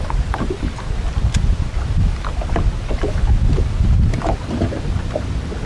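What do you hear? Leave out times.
Wind rumbling on the microphone and small waves lapping and slapping against a bass boat's hull, with scattered light knocks.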